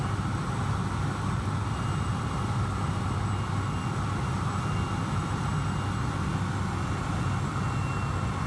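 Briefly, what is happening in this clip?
A Turbo Beaver floatplane's PT6 turboprop engine and propeller heard from inside the cockpit during the landing approach to a lake. It makes a loud, steady drone with a high whine that slowly drops in pitch.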